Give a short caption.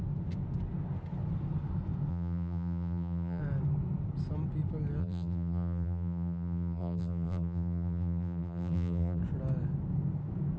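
Steady low rumble of road and engine noise inside the cabin of a car moving in freeway traffic.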